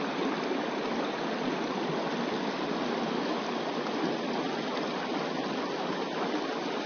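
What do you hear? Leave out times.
Shallow river running fast over stones, a steady rushing of water.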